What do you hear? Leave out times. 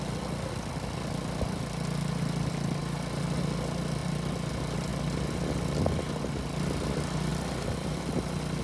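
A small engine running steadily at an even speed, with no change in pitch.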